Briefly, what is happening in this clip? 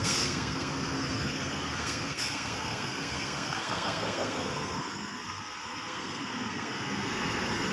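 Heavy diesel engines of buses and loaded trucks labouring up a grade and passing close, the engine note slowly falling and rising. A few short, sharp air hisses cut through.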